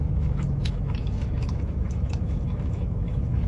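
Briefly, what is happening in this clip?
A person chewing and biting into sauced boneless chicken wings close to the microphone.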